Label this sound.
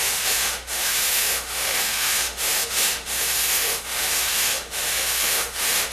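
hand sanding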